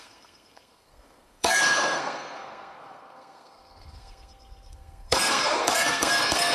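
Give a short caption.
Walther PPK/S .380 pistol fired at steel targets.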